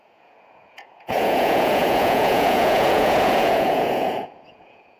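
Hot air balloon's propane burner firing in a single blast of about three seconds, a loud even roar that starts and cuts off abruptly. A couple of faint clicks come just before it.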